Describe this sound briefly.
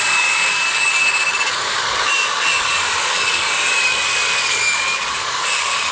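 Corded electric drill running at speed, spinning a 3M restoration pad pressed hard against an alloy car wheel: a steady high whine over a rubbing hiss, dipping slightly in pitch a few times.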